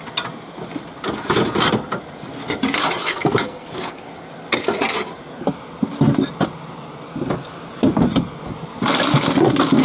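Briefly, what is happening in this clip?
Plastic food packaging and a plastic bag being handled and crinkled, with scattered clicks and clatter of items set down on a stainless steel sink bench.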